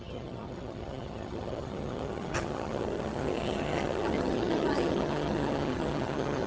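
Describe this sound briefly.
A road vehicle passing in the street.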